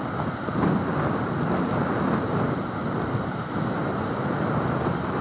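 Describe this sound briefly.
Steady loud rushing of a large waterfall, Gullfoss on the Hvítá river, pouring into its gorge.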